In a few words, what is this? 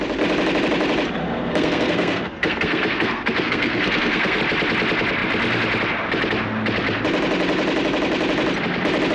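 machine gun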